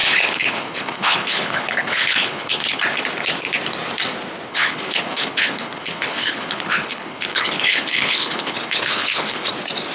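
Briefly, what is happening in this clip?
Tissue foil origami paper crinkling and rustling as fingers fold, pinch and shape it, in faint, irregular crackles.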